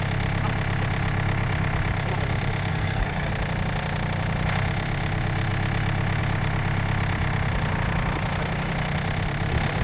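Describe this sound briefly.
Compact tractor's engine idling steadily.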